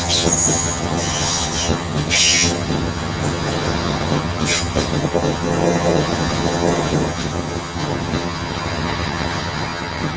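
GWR Class 165 and 166 Turbo diesel multiple units pulling into the platform: high wheel squeal in bursts over the first few seconds, then the wheels clattering over the rails, settling into a steady low diesel hum near the end as the train draws to a stop.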